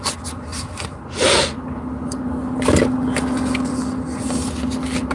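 Light rustling and small clicks of a boxed makeup palette's packaging being handled, with one sharper click about two and a half seconds in.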